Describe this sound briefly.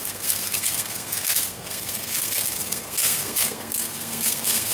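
Fingers brushing through the long, dry leaves of a dried-out plant, making an irregular crisp, crackling rustle.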